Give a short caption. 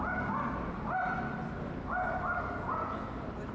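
A dog barking, about eight short barks in clusters of two or three, over low street background noise.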